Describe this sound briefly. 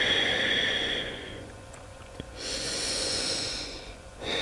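A person's slow, deep breathing, faint.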